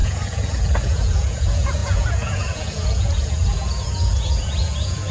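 Outdoor ambience: a fluctuating low rumble, with faint bird chirps in the second half.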